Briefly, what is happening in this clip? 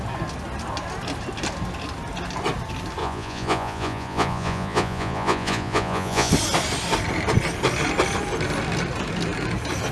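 Steam traction engine working hard under a heavy pulling load, its exhaust beating in a string of sharp chuffs, with people talking nearby.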